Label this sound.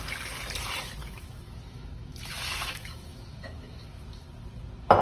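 pouring liquid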